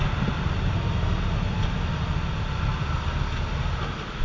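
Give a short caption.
Touring motorcycle cruising at road speed.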